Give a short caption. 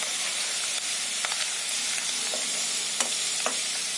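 Sliced onions frying in hot oil in a kadhai, a steady sizzle, with scattered sharp clicks as a wooden spoon stirs them round the pan.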